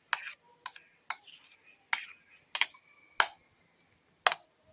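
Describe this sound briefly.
Scattered clinks and taps of glassware.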